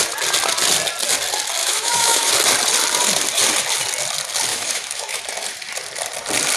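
Clear plastic packaging crinkling and rustling as it is handled, a steady run of small irregular crackles, with one sharp click just over six and a half seconds in.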